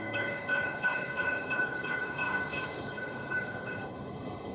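Railroad grade-crossing warning bell ringing about three strikes a second as the crossing activates for an approaching train, stopping about four seconds in.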